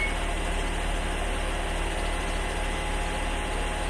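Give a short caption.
Truck-mounted mortar pump's engine running steadily with a low, even hum, driving the pump while water is flushed through the hose to rinse it out.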